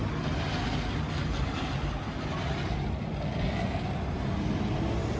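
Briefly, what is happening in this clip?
Steady road traffic on a city street: vehicles passing.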